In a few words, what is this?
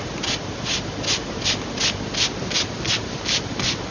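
paintbrush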